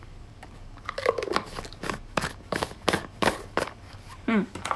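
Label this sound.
eating snack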